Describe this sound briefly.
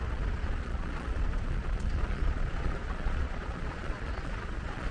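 Steady rain, an even hiss of many small drops with a low rumble underneath.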